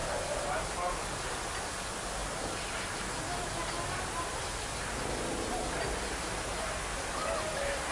Record by : Alexadros hadjitimotheou
Αποκεντρωμένη Διοίκηση Ηπείρου - Δυτικής Μακεδονίας, Ελλάς, 7 August 2021, 20:52